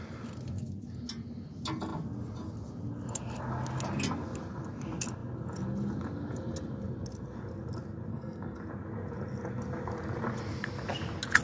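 Light clicks and clinks of small metal carburetor parts (throttle slide, return spring and needle) being handled and fitted together, with one sharper click near the end, over a steady low hum.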